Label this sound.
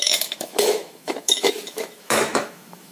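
glass carafe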